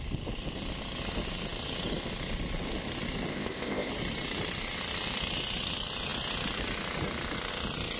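A small boat engine running steadily.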